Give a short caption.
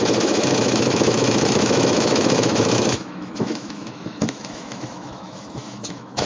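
Sewing machine stitching embroidery at speed, in stop-and-start runs.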